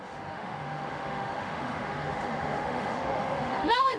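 Steady interior noise of a Transperth electric suburban train carriage: an even rumble with faint steady humming tones, slowly growing a little louder. A voice starts just at the end.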